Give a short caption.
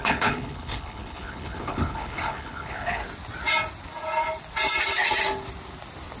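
Metal spatula scraping on a flat-top griddle in several strokes.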